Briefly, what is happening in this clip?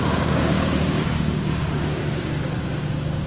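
A motor vehicle passing.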